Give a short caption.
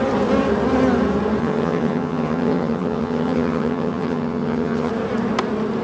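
Many bees buzzing at a beehive: a dense, steady hum with no break.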